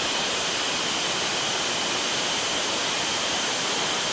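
F-15E Strike Eagle's twin jet engines running at taxi power: a steady rush of noise with a constant high whine.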